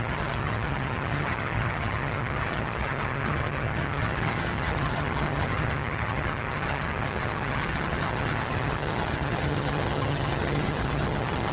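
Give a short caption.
Avalanche: a continuous rushing rumble with a deep low end.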